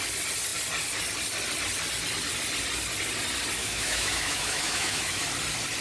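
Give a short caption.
Steam-cleaner wand hissing steadily as it sprays steam onto a car, with a low steady hum beneath.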